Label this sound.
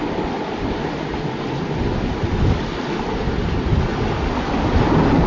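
ocean waves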